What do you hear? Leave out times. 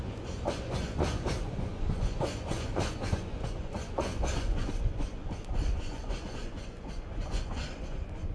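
Freight train of loaded oil tank wagons rolling past at speed, the wheels clicking over the rail joints in a rapid clickety-clack over a steady low rumble.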